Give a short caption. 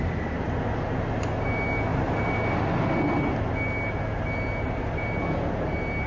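Grove TM1500 truck crane's diesel engine running as the crane backs up.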